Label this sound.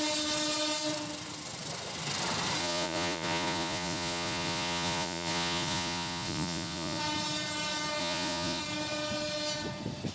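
train horn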